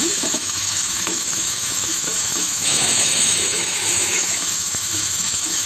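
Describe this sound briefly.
Chopped small onions sizzling in hot sesame oil with mustard seeds as a tempering, stirred with a spoon in a kadai. The frying sizzle is loud and steady.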